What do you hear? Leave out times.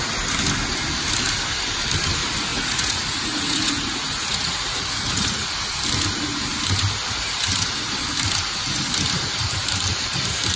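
Model train, a Romancecar 50000 VSE, running on model track: a dense, continuous patter of small clicks and rattles from its wheels over the track.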